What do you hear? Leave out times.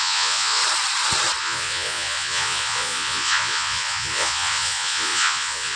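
Chicken pieces frying in hot oil in a kadai: a steady sizzle with occasional small pops and crackles.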